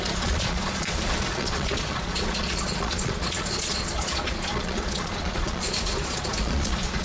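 Heavy rain on a window, with many irregular drop taps against the glass over a steady rushing hiss, and a low steady hum underneath.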